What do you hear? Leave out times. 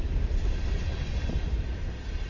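Covered hopper cars of a Norfolk Southern freight train rolling past with a steady low rumble, their wheels clacking over rail joints and a faint steady squeal above.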